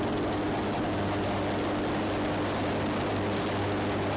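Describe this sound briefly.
UH-1Y Venom helicopter's twin turboshaft engines and rotors running.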